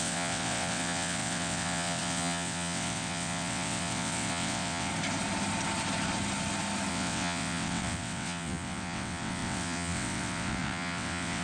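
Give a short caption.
International 5288 tractor's turbocharged six-cylinder diesel running steadily under load while pulling a Vermeer 605M round baler through cornstalks.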